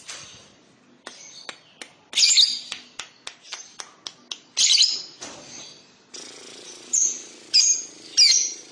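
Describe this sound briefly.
Lovebird calling: sharp short chirps.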